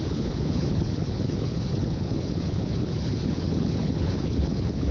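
Wind rushing over the microphone of a motorcycle moving at road speed, a steady noise, with the low drone of the Suzuki DR650's single-cylinder engine underneath, which comes up stronger near the end.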